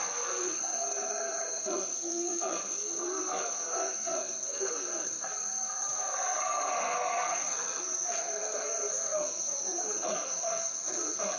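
Insects droning steadily in a continuous high-pitched tone. Fainter, irregular short calls and chatter come and go at a lower pitch underneath.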